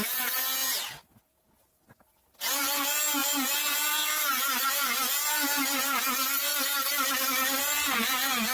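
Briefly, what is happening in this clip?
Wesco oscillating multi-tool running with a steady whine. The pitch dips and recovers as the blade carves into the wooden workpiece.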